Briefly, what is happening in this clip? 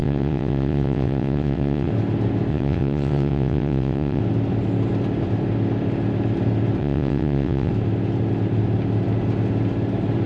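Cat motor grader's diesel engine running steadily, heard from inside the cab as the machine works along the road.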